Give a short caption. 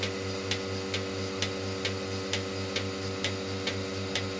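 Portable bucket milking machine running during milking.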